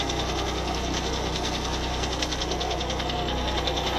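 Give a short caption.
Engine of a pompong, a small wooden motorboat, running steadily while the boat is under way.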